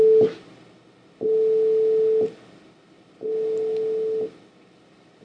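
A pure test tone of one steady pitch played as one-second beeps about a second apart, each beep quieter than the last. It is a loudness demonstration with the frequency held the same and the level stepping down in 5-decibel increments.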